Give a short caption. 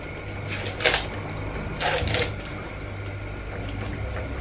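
Hand-peeling the skin off wurstel sausages: a few short rustling, scraping handling noises, over a steady low hum.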